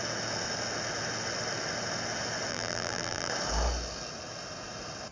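Heat gun blowing hot air onto the CPU's pin pads, a steady fan-and-airflow hiss, melting solder to seat a replacement pin. A short low thump comes about three and a half seconds in, then the noise falls lower and cuts off abruptly near the end.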